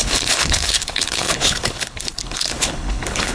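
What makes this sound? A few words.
foil wrapper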